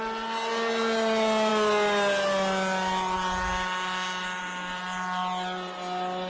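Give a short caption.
Radio-controlled model airplane's motor droning overhead, its pitch slowly rising and falling as it flies and turns.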